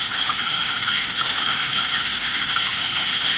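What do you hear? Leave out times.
A spoon stirring thick gram-flour batter in a plate.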